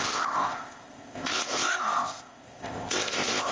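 Cordless impact wrench hammering in four short bursts, its motor whining down after each, as it undoes car wheel bolts.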